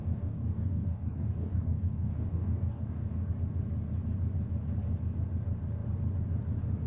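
Steady low drone of a sightseeing boat's engines running under way.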